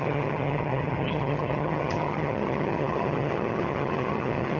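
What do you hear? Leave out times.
Motor scooter engine running steadily while riding.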